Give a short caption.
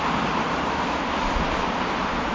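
Steady road traffic noise, an even hiss of passing cars with no single event standing out.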